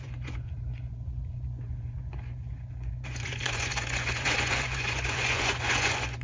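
Thin plastic packaging crinkling and rustling as it is handled, starting about halfway through and carrying on steadily, after a few faint rustles. A low steady hum runs underneath.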